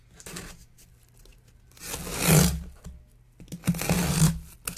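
A taped cardboard shipping box being opened: two rough scraping, tearing noises along the packing tape and cardboard, about two and four seconds in, with lighter rustling of the box between.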